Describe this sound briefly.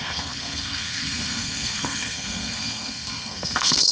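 Insects chirping steadily in a fast, high pulsing pattern.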